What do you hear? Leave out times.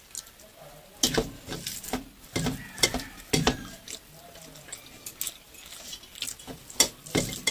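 Close-up eating sounds.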